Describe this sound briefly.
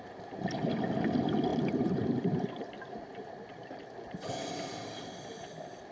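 A scuba diver breathing through a regulator underwater, about six breaths: each is a short hiss on the inhale.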